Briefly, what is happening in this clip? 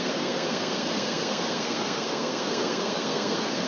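Ocean surf breaking on a beach.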